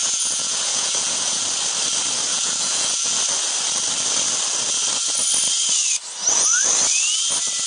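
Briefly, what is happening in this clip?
CNC router spindle running at speed while it mills plastic, giving a steady high-pitched whine.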